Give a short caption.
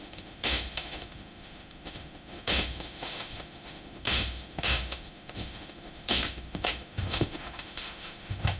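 Plastic screen bezel of an Acer Aspire 3 A315 laptop being pried off by hand.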